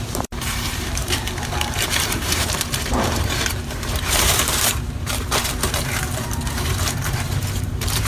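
Aluminium foil crinkling and rustling as metal tongs grip and turn a foil-wrapped fish on a charcoal grill, with small clicks throughout and the loudest crinkle about four and a half seconds in.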